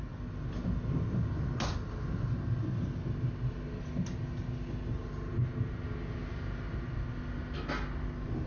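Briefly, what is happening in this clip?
Steady low rumble of a moving passenger train heard from inside the carriage, with a few sharp clicks and knocks along the way.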